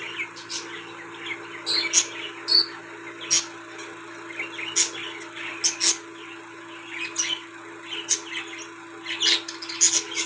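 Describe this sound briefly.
Budgerigars chirping in many short, sharp, irregular calls, over a faint steady hum.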